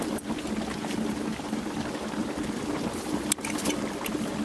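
Brazing torch flame hissing steadily as it heats a steel square-tube joint, with a low steady hum underneath.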